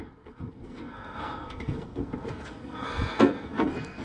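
Plastic diffuser cover of a round LED flush-mount ceiling light being pressed and worked into its frame by hand: rubbing and scraping with scattered clicks and a stronger knock about three and a half seconds in, as the cover seats.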